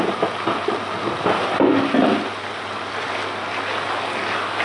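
Several knocks and scrapes of a spoon against a cooking pot over the first two seconds or so, then a steady hiss of a courgette curry cooking on a high gas flame.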